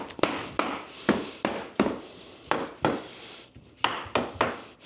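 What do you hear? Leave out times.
Mallet blows on a pneumatic flooring nailer driving nails into hardwood floor boards, along with boards being knocked into place. The knocks come sharp and repeated, often in quick runs of several, with short pauses between.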